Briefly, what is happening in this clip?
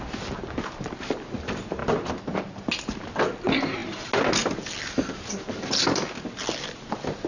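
Footsteps and wooden café chairs being pulled out and set down on a stone pavement: scattered knocks and short scrapes.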